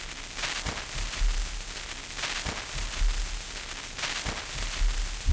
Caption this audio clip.
Vinyl Dust 12
crackle, dust, hiss, noise, static, turntable, vinyl